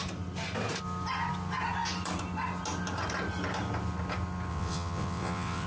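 Ratchet wrench clicking as it tightens a bolt on a metal door, then a few scattered metal clicks and knocks, over a steady low hum.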